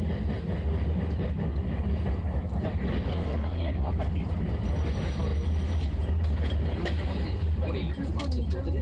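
Steady, loud running rumble of an SAT721-series electric multiple unit travelling along the line, heard from inside its front car.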